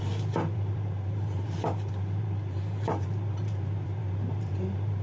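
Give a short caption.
Kitchen knife slicing ginger on a cutting board.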